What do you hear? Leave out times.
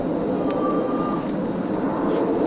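Steady outdoor background noise, a constant hiss on the microphone.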